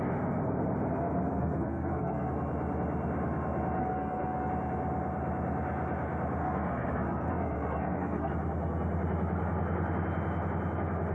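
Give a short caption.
Diesel railway locomotive engines running under way as a train moves along, a steady low engine rumble with no break.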